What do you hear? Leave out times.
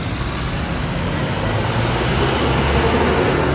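Roadside city traffic: car and jeepney engines running and tyres on the road.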